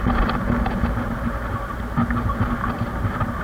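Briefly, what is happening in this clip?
Yamaha motorcycle engine running at low speed on a rough dirt track, a steady low hum broken by scattered knocks and rattles as the bike jolts over the stones.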